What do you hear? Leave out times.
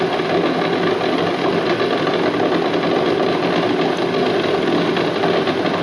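Saucepan of water boiling hard with eggs in it.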